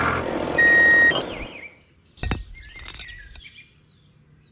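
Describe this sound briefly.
Tractor engine starting and running steadily.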